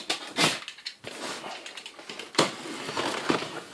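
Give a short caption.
A cardboard shipping box being opened by hand: a box cutter slitting the packing tape, the cardboard flaps pulled open and crumpled packing paper rustling, with scattered knocks and thumps.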